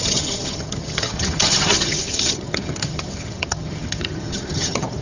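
Soft rustling in several short bursts and scattered sharp clicks, the sound of things being handled close to the microphone, over a faint steady low hum.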